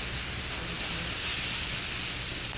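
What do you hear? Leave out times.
Homemade Super Cat alcohol stove burning denatured alcohol in a ring of jet flames under a titanium cup of heating water.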